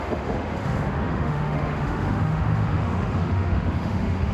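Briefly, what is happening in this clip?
Steady outdoor noise with a heavy, wavering low rumble: wind buffeting a handheld phone's microphone over the rush of river water.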